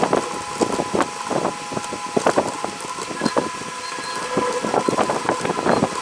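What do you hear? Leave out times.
Computer keyboard being typed on.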